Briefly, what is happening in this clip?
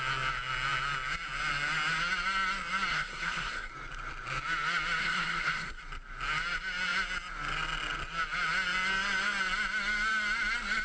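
Ice kart's engine running under load from an onboard camera, its pitch rising and falling again and again as the engine speed changes through the corners.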